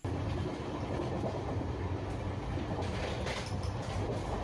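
Passenger train coach running on the rails: a loud, steady rumble with clickety-clack from the wheels over the rail joints. It cuts in abruptly just after the start.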